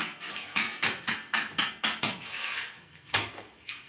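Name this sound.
hammer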